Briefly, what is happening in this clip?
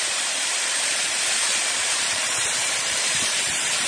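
Handheld angle grinder grinding the sharp metal edges of a new drum brake shoe round, so that the shoe seats snugly on the brake's pivot.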